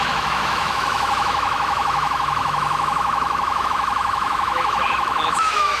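Police car siren sounding a fast warble that switches, about five seconds in, to a single tone sliding slowly downward.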